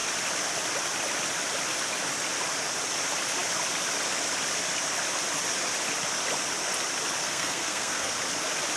MVJQ+FH Bolulla, Espagne - Bolulla - Espagne Divers mix ambiance du jour
Bolulla - Province d'Alicante - Espagne
Divers mix ambiance du jour
ZOOM F3 + AKG 451B
15 July 2022, ~18:00